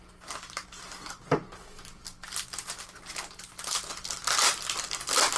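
Plastic wrappers of sports card packs crinkling and tearing in short irregular bursts as the packs are opened, with a light knock about one and a half seconds in.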